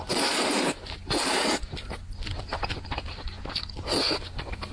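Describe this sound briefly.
Close-miked eating sounds.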